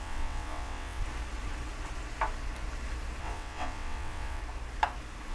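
Sliced mushrooms sizzling in butter in a skillet as they cook down, stirred with a spoon that knocks against the pan a few times.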